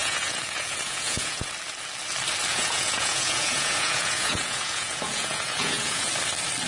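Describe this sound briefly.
Stir-frying in a wok: hot oil sizzling steadily while a metal spatula scrapes and tosses spring onions and egg.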